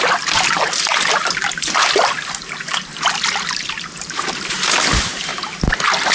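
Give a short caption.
Water trickling and splashing as it drains through a breach in a beaver dam, with irregular splashes and knocks from the dam being dug out throughout.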